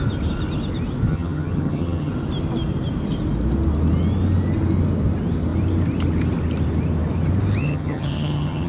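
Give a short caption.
Wading birds calling at a mixed nesting colony of egrets, herons and ibises: scattered short chirps and squawks over a steady low rumble.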